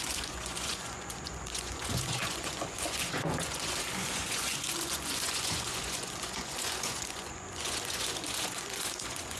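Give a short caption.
Clear plastic wrapping crinkling and rustling in spells as hands handle and open it, with two sharp taps along the way.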